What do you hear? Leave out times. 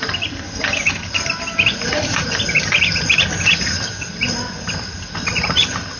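Newly hatched Muscovy ducklings peeping softly: many short, high chirps in quick succession, with a few lower calls among them and a faint steady hum behind.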